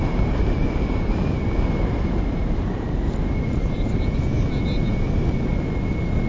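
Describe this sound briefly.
Airflow rushing over the action camera's microphone in a tandem paraglider flight, a steady loud rush of wind.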